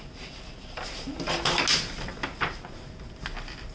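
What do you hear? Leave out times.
Paper rustling and crinkling as a large sheet is lifted and smoothed over a diamond painting canvas, with soft scrapes and taps of hands working it flat.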